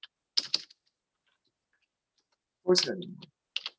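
A few keystrokes on a computer keyboard, in short clusters about half a second in and again just before the end, with a brief spoken word around three seconds in.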